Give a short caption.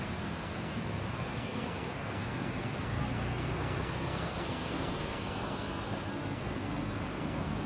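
Steady road traffic noise on a flooded street: vehicle engines running under a continuous hiss.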